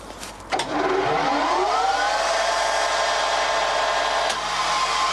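Colchester Student 1800 lathe started with a click, its headstock gears whining up in pitch as the spindle spins up to its top speed of 1800 rpm, then running steadily. Near the end another click, and the whine thins a little.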